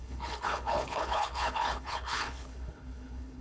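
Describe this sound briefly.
Kitchen knife cutting a raw salmon steak on a bamboo cutting board, the blade scraping along the fish's backbone and knocking on the board. A few light knocks come first.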